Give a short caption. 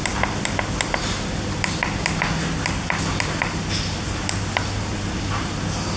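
Runs of quick plastic clicks from the push buttons on an e-bike LCD display, pressed in rapid series to step through its settings such as wheel size, over a steady low hum.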